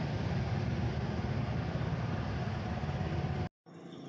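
Steady low rumble of a motor vehicle engine running, cut off abruptly about three and a half seconds in, then a quieter outdoor background.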